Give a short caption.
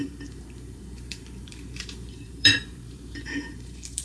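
Tableware sounds.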